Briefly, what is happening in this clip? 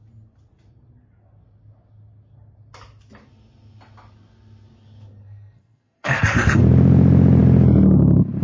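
A Triumph Rocket 3R's 2.5-litre three-cylinder engine.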